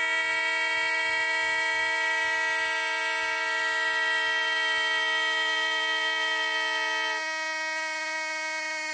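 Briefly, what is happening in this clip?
Several plastic toy trumpet horns taped into the neck of a big inflated balloon, blown by the air escaping from it, sounding together as a steady chord of horn tones.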